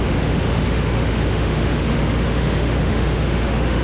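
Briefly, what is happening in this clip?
The PBY-5A Canso's Pratt & Whitney R-1830 Twin Wasp radial engines droning steadily in cruise flight, heard from inside the fuselage with air rushing past the open blister.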